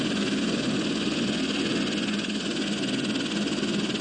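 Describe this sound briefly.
Single-engine turbine helicopter, an AS350 Squirrel, running on the ground with its main rotor turning: a steady turbine whine and rotor noise over a low hum, holding level with no rise or fall.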